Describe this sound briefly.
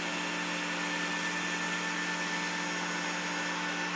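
Bosch Colt trim router spinning a 1/32-inch single-flute bit on a CNC gantry, cutting foam board, together with a shop vacuum running steadily.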